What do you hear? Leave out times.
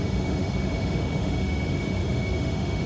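Cabin noise of an Embraer 195 airliner heard from a window seat by the wing: the steady roar of its GE CF34-10E turbofans during the climb after takeoff, with a thin engine whine on top.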